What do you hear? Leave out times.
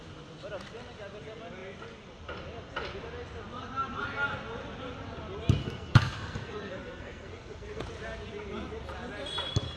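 A football being kicked during play: several sharp thuds.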